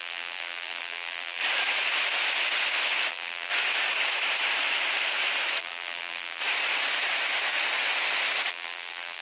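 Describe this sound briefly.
Steady rain falling, an even hiss of drops that holds the same level throughout.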